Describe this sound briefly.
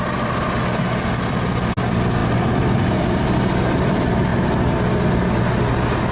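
Basant ride-on mower's engine running as it mows grass.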